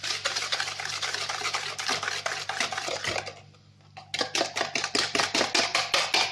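Metal wire whisk beating eggs and sugar in a plastic bowl: a fast, rhythmic clatter of the wires against the bowl, several strokes a second. It stops briefly about four seconds in, then resumes louder.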